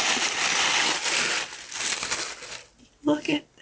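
Tissue paper rustling and crinkling as a hardback book is pulled out of its wrapping, lasting about three seconds and then stopping.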